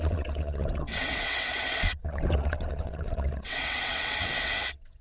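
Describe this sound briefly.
A scuba diver's breathing regulator heard underwater: three loud spells of breathing, each a bubbling exhale and a hissing draw through the demand valve.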